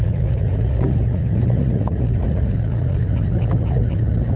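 A boat's engine running steadily with a constant low hum, over water and wind noise.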